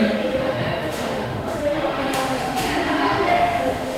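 A man's voice speaking quietly, with no clear words, in a large room.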